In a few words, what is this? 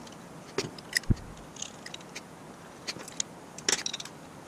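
sander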